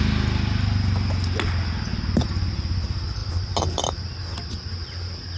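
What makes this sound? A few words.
golf club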